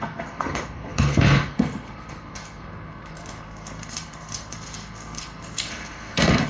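Handling sounds: a few light clicks and knocks, a loud thump about a second in, and another sharp sound about six seconds in.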